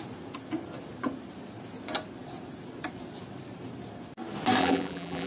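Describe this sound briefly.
Small metallic clicks of an open-end wrench working the hex nuts on a hand saw's handle bolts.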